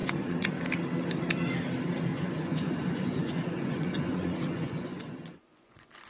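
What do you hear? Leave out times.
Purple slime being cut and worked with a blade: a crackling, scraping sound with sharp clicks over a steady low hum.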